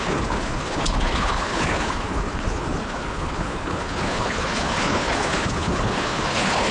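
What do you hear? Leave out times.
Sea waves washing on the shore with wind buffeting the microphone.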